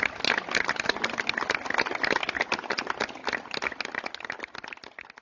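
Applause: many hands clapping, thinning out and fading over the last couple of seconds.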